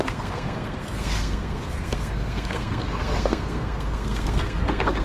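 Canoe paddle working the water, with small scattered splashes and drips, over a steady low wind rumble on the microphone that sets in about a second in.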